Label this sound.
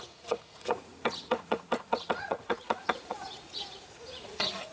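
knife chopping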